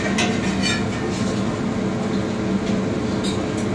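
A metal spatula scraping under a pancake in a large oiled frying pan, a few short scrapes near the start and again about three and a half seconds in, over a steady low hum.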